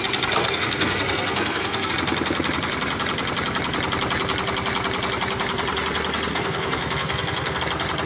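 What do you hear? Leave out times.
Dürkopp Adler heavy-duty industrial sewing head on an automatic belt-sewing machine, stitching continuously with rapid needle strokes over a steady motor hum.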